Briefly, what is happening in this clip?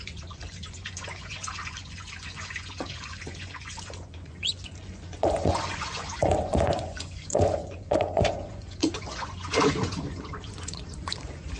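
Ducklings paddling and splashing in a shallow metal tub of water.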